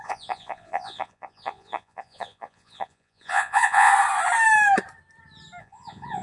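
Chickens clucking in quick short notes, then a rooster crows loudly for about a second and a half, the crow ending in a falling note; a softer wavering call follows near the end.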